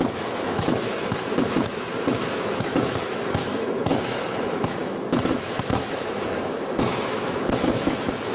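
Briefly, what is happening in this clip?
A 49-shot fireworks cake firing.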